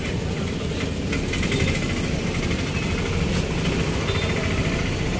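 Auto rickshaw engine running steadily, heard from inside the auto rickshaw, amid the rumble of slow street traffic.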